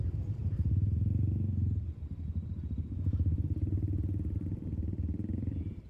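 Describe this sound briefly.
A motor vehicle engine running close by.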